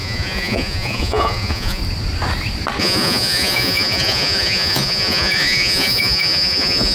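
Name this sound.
knife carving wood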